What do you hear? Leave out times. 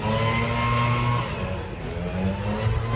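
Small engine of a garden power tool revving up and down several times, held at a steady pitch between the revs.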